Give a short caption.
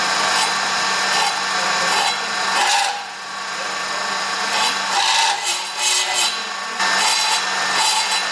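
Metal-cutting circular cold saw running.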